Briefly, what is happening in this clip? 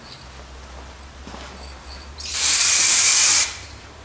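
Aerosol spray can of Spray.Bike metallic-flake clear coat spraying in short hissing bursts.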